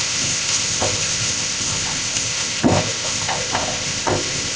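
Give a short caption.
Wild asparagus and onions sizzling steadily in a frying pan while a wooden spoon stirs them, with scattered light taps and scrapes of the spoon on the pan.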